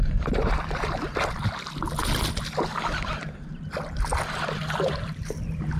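Intermittent rustling and clicking from handling a baitcasting rod and reel right at the camera. The clicks and rustles come in scattered bursts, the densest about two seconds in and again about four seconds in.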